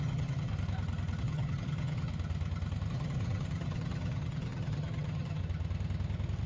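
Harley-Davidson Electra Glide's air-cooled V-twin engine running steadily at idle, a loud, fast, even pulsing. The fire-damaged bike is running.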